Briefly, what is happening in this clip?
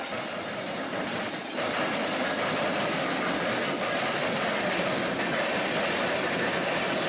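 Freight train cars rolling past close by: a steady rumble of wheels with clattering clicks as the covered hoppers and tank cars cross rail joints and switches, and a faint wheel squeal now and then.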